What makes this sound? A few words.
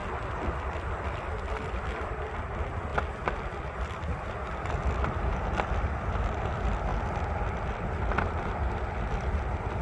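footsteps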